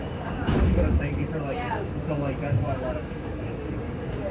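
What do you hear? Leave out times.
Indistinct passenger voices inside a stopped R32 subway car, over the car's steady low hum. A few short knocks come through.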